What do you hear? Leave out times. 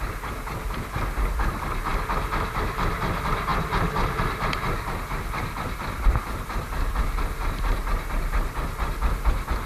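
Engine of a small wooden fishing boat running steadily under way.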